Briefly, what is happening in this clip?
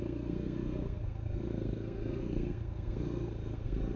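A 110cc pit bike's single-cylinder four-stroke engine running under a rider.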